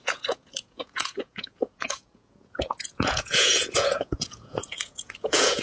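Close-miked eating sounds of gnawing meat off a braised beef rib bone: a quick run of short wet mouth clicks and smacks, a half-second pause a little past two seconds in, then louder, longer chewing bursts.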